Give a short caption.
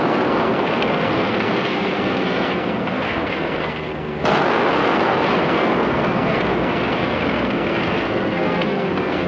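Napalm bombs going off from a low-level air strike.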